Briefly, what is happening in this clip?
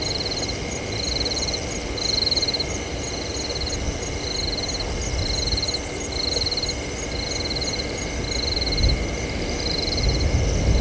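Night chorus of frogs and insects.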